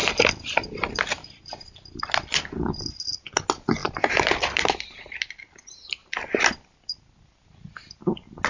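Cat crunching dry, crispy treats, in short irregular bouts of chewing separated by pauses.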